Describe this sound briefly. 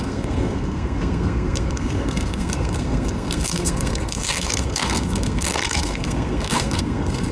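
Foil-lined Pokémon card booster pack being handled and torn open.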